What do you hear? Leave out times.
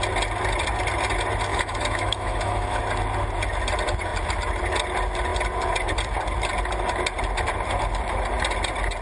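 Off-road race truck's engine running steadily under load over a dirt track, heard from on board, with a constant clatter of body and suspension rattles and gravel under the tyres.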